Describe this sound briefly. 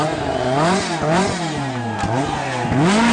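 Lancia 037 Group B rally car's supercharged four-cylinder engine being revved hard in a run of quick throttle blips, the revs rising and falling again and again.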